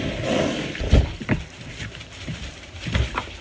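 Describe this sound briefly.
Dry seasoning shaken from a large plastic shaker bottle over chicken wings: a gritty rattle with a few sharp knocks of the bottle.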